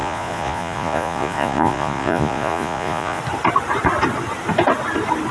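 A few faint, scattered plastic clicks and taps as the door handle bezel and its retaining tab are worked into place on a truck door panel.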